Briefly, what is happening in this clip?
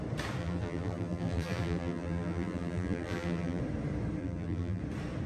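Paris Métro train running.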